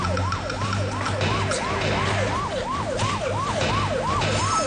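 Police siren in a fast yelp, its pitch rising and dropping about three times a second, with a low pulsing beat underneath.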